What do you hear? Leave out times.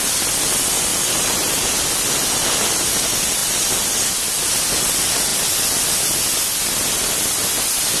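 Hypertherm plasma cutter cutting steel plate: a loud, steady hiss of the air-plasma arc.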